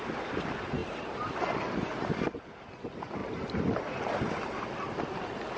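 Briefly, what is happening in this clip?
Wind on the microphone over a small tour boat's running motor and lapping sea water, with other passengers' voices in the background.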